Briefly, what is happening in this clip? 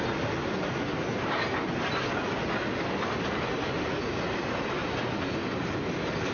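Empty grain hopper wagons of a freight train rolling steadily past, their steel wheels clattering over the rail joints.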